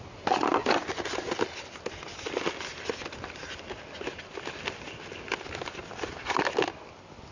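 Cardboard packaging being handled, with rustling and crinkling as a folded box insert is opened and a cable is pulled out. It is loudest about half a second in and again near the end.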